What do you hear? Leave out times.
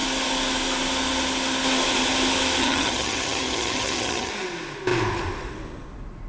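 Household blender running steadily on a jug of liquid, a loud motor whine with a churning rush.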